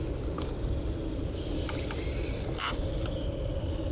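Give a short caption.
Kyosho RC motorcycle's electric motor whining, its pitch rising and falling as the bike speeds up and slows.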